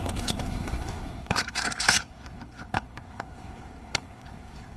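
Shotgun being handled: metal clicks and rustling as the gun is worked and shifted, a quick run of sharp clicks about one and a half seconds in, then a few single clicks.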